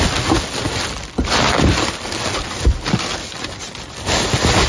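Cardboard shipping box being opened by hand: flaps pulled back and the packing inside handled, an irregular run of rustles and scrapes with a few knocks, the sharpest about three seconds in.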